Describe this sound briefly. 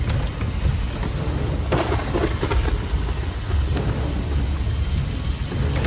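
Storm effects on a film soundtrack.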